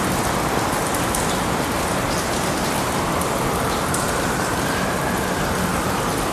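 Steady hiss of rain, with a faint low hum underneath from the approaching PKP Cargo ET22 electric locomotive.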